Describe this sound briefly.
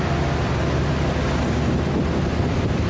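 Diesel truck engines running hard under load on a steep uphill climb, with a steady engine rumble and road noise and a faint high whistle wavering above it.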